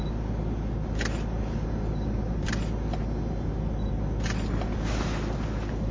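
Steady low drone of a Vauxhall Monaro's V8 engine and tyres on a rough road, heard from inside the cabin, with four sharp clicks between about one and four and a half seconds in.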